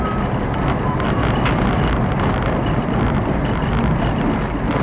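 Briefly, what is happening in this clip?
Car driving along a mountain forest road, recorded by a dashcam: a steady engine and tyre rumble with frequent small ticks and knocks throughout.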